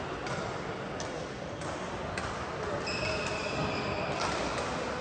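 Badminton rally: sharp racket-on-shuttlecock hits every half second or so. A high shoe squeak on the court floor runs for about a second from three seconds in, over a steady murmur of voices in the hall.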